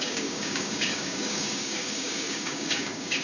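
Wok hissing with steam as thin noodles are tossed in it, with several sharp clinks and scrapes of metal ladles against the wok.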